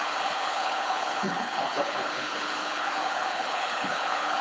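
Handheld electric heat gun running steadily, a constant rush of blown air over a low motor hum, as it heats a PVC pipe bow limb to soften it.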